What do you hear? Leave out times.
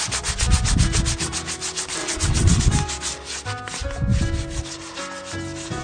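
Sanding sponge rubbed by hand over the painted surface of a motorcycle fairing in brisk back-and-forth strokes, scuffing the paint as part of preparing the panel.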